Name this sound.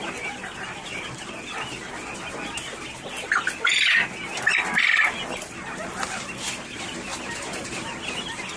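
quail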